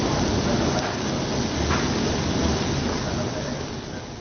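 Pork and onion kebabs sizzling steadily on a hot, oiled ridged griddle pan over a gas stove, with a faint pop or two, fading away near the end.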